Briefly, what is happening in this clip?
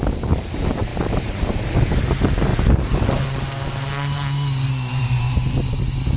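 Q800 quadcopter's brushless motors and propellers heard from its onboard camera.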